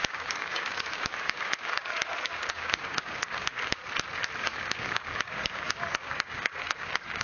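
Crowd applauding, many hands clapping steadily.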